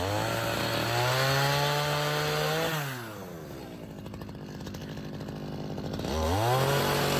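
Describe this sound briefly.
Two-stroke gas chainsaw cutting through wooden boards.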